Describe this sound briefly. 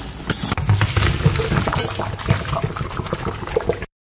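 Steel cooking pot and its contents handled in a kitchen: repeated clinks and knocks of metal.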